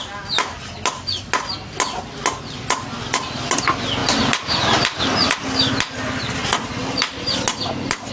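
Hand hammer striking a red-hot steel blade on an anvil in a steady rhythm of about two sharp metallic blows a second: hand-forging the blade.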